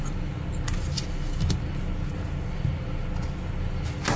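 A kitchen knife cutting through a zucchini, the blade knocking once sharply on a plastic cutting board near the end, over a steady low hum.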